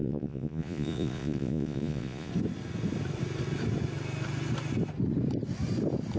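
Small electric track motors of a toy RC excavator running as its tracks grind and crunch over a steel rail and gravel ballast.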